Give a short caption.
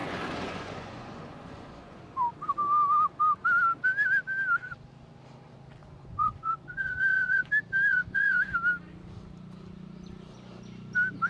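A person whistling a tune in short phrases with pauses between them.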